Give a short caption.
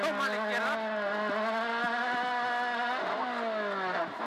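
Rally car engine heard from inside the cabin while driven hard on a gravel stage. It is held at steady high revs for long stretches, and the revs drop and climb again several times as the driver lifts and changes gear for corners.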